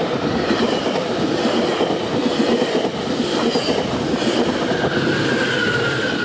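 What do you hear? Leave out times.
GO Transit commuter train passing through at speed.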